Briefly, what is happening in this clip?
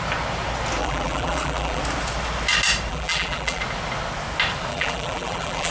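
Small metal parts clinking and tapping against the engine as oil pan bolts are handled and set in by hand: a handful of short, sharp clinks, some briefly ringing.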